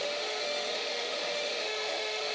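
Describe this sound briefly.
Milwaukee Fuel cordless hammer drill running in hammer mode on speed two, boring a half-inch hole into a concrete block with a masonry bit.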